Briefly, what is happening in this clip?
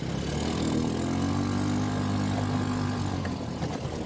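The engine of a Tao Tao Arrow 200 running as it is driven through snow, its pitch rising and falling with the throttle.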